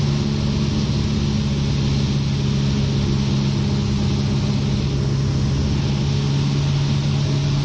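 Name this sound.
airplane engine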